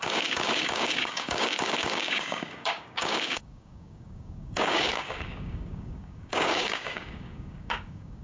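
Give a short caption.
Ruger Mini-14 semi-automatic rifle in .223 firing repeatedly, single shots mixed with quick strings of several rounds, and a steel plate target ringing with a clang from the hits.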